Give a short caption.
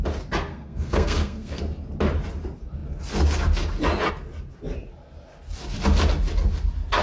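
Kitchen knife chopping green onions on a cutting board: a long run of quick, irregular knocks, each with a dull thump from the board.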